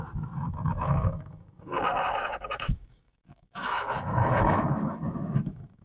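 Felt-tip marker scratching across paper as it draws an outline, in three long strokes with short pauses between them.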